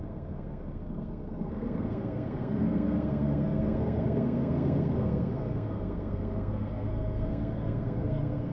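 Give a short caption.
Mercedes-Benz O 530 G Citaro articulated bus, diesel engine running steadily at low revs.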